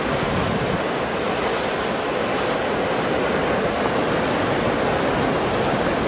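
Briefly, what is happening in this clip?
Ocean surf.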